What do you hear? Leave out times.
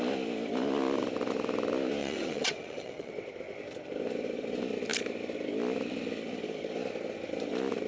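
Dirt bike engine working a rough trail, its revs rising and falling over and over.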